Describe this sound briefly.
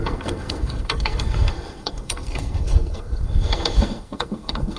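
Irregular light clicks and metal knocks as a new alternator and its mounting bolts are handled and seated in a V8 engine bay, over a low rumble.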